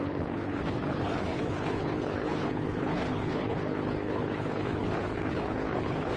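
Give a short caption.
Motorcycle engine running while riding, its pitch dipping and climbing again several times as the throttle eases and opens, with wind rushing over the microphone.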